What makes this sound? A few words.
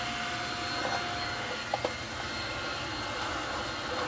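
vacuum cleaner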